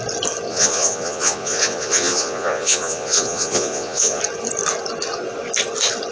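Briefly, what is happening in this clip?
Close-up wet eating sounds of saucy chicken wings and rice being chewed: irregular sharp mouth clicks and smacks, a few louder ones, over a faint steady hum.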